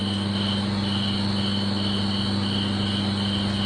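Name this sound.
insect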